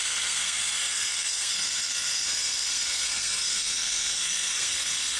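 Small cutoff wheel cutting into the crimped sleeve of a battery cable terminal: a steady hissing grind with a high whine that fades out near the end.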